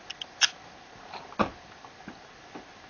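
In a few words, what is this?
pistol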